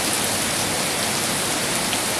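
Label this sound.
rain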